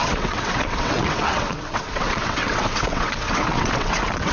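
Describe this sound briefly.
Mountain bike being ridden down a rough dirt trail: a steady rush of tyre and riding noise with frequent knocks and rattles from the bike over rocks and roots, and heavy wind buffeting at the bottom end.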